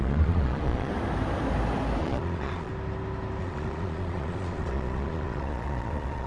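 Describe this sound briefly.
Heavy fire truck engine running steadily, most likely powering the aerial ladder, with the background shifting abruptly at several edits.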